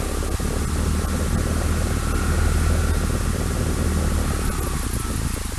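Motorcycle engine running at low speed with rumble and wind noise on the rider's camera microphone. The low rumble is strongest in the middle and drops back near the end as the bike comes to a stop.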